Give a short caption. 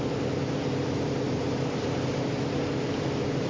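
A fireboat's engines running steadily while underway, a constant low drone of several steady tones, with water rushing along the hull beneath it.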